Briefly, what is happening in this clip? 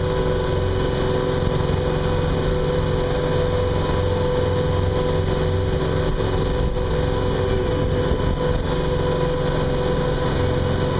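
Small boat's motor running steadily as the boat cruises, an even drone with a steady whine in it.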